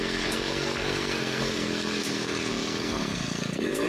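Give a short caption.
Yamaha RX100's two-stroke single-cylinder engine idling steadily.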